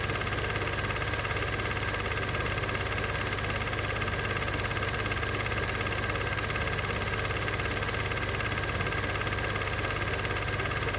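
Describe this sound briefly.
Steady mechanical hum and whir that does not change, with a low hum and a few steady higher tones.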